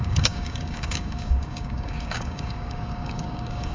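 Scattered clicks and clinks of metal rope-rescue hardware, such as carabiners knocking together, as a rescuer on rope moves off the litter. Under them is a low rumble and a faint steady tone.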